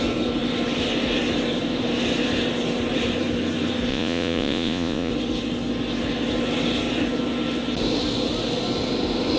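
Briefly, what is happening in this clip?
Steady turbine whine of an HH-60G Pave Hawk helicopter running on the ground during start-up, with its rotors beginning to turn.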